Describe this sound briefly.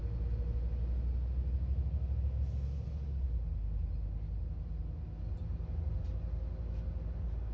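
Scania N230UD double-decker bus's five-cylinder diesel engine and drivetrain running steadily under way, heard inside from the upper deck as a deep rumble.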